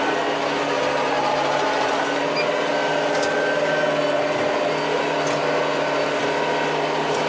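Kubota 75-horsepower tractor's diesel engine running at a steady speed as the tractor drives, heard from inside the closed cab.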